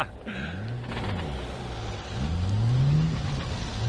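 Toyota Altezza drift car's engine revving up and down, its pitch rising and falling several times as the throttle is worked to hold the car sliding on a slippery skidpad.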